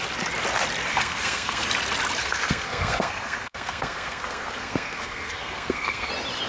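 A small forest stream running, with footsteps on rock and brushing through plants now and then.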